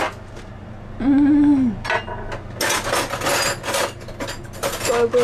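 Close-up eating sounds: a mouthful of homemade pasta slurped and chewed with an open mouth, in rough bursts with quieter gaps between. A short hummed voice sound comes about a second in, and another brief one near the end.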